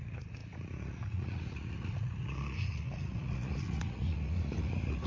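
Quad ATV engines running along a dirt trail, a steady low drone that grows gradually louder, with a few light rattles and knocks.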